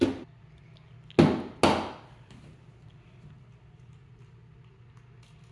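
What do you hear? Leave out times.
Sharp knocks of glass kitchenware set down on a tabletop.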